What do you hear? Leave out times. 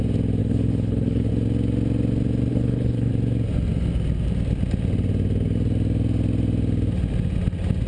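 KTM 950 Adventure's V-twin engine running steadily as the motorcycle rides a rough dirt track.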